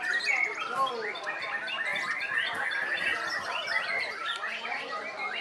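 Many caged songbirds of mixed kinds singing at once, a dense overlapping chorus of chirps, trills and rising and falling whistles.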